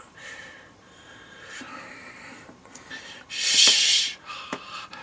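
A man's breathy vocal noises: soft breaths, then a loud hissing exhale about four seconds in, with a few light clicks.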